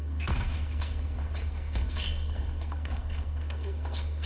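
Table tennis rally: the celluloid ball clicking off the rackets and the table, a short sharp knock every second or so, the first about half a second in the loudest, over a low steady hum.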